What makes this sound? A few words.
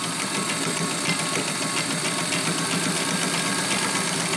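sewing machine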